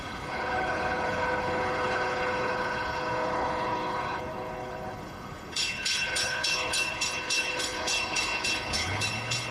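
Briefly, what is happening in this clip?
Freight locomotive horn blowing three long blasts for the grade crossing.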